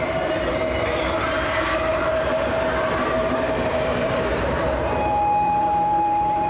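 Dark, ominous drone of suspense underscoring: a low rumble with a long held tone that gives way to a higher held tone about five seconds in.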